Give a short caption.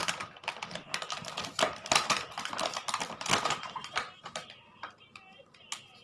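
Small hard-plastic toy cookware pieces (pots, lids and a toy egg) clicking and clattering as they are handled and set down on a plastic toy stove.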